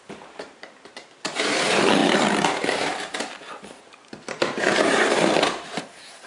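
Hands rubbing and sliding over a cardboard shipping box: two scraping stretches of about a second and a half each, around one and a half and four and a half seconds in, after a few light knocks.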